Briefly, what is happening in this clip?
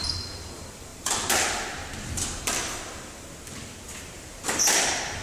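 Squash rally.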